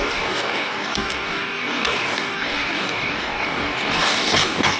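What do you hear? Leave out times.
Scattered clanks and knocks of burned trailer scrap metal being handled and shifted.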